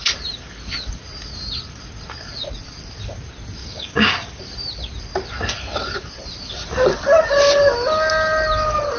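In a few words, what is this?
rooster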